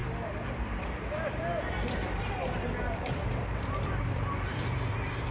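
Ball hockey game heard from the stands: distant players' voices calling out, a few sharp clacks of sticks and ball on the court, and a steady low hum underneath.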